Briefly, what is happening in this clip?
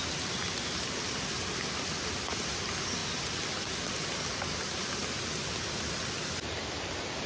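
A steady, even hiss of forest ambience with scattered faint clicks.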